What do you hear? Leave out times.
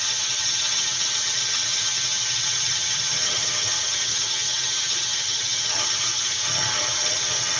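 A 40 mm shell mill with APKT 1604 carbide inserts cutting a block of 2017 aluminium on a CNC mill. It makes a steady cutting sound over a constant high hiss, with whining tones that change pitch several times as the tool moves along the contour.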